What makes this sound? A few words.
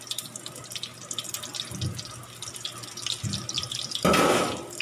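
frying oil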